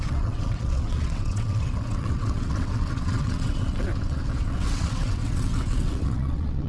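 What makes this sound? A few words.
vehicle horn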